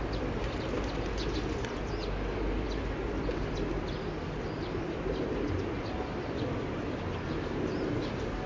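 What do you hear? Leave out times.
A large flock of feral pigeons cooing together in a dense, continuous chorus, with scattered light clicks and a low rumble underneath.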